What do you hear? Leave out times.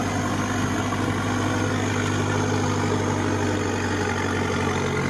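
UAZ off-roader's engine running steadily at low revs while the truck, stuck in swamp mud and unable to move on its own, is pulled out on a tow rope.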